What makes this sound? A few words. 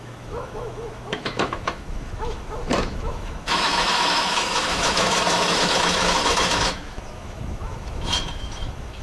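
power drill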